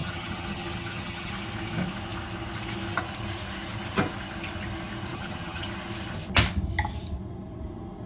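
Kitchen tap water running into a metal colander while raw chicken pieces are rinsed and turned by hand, with a few light knocks. It stops suddenly with a sharp knock about two-thirds of the way through, leaving only a faint, dull background.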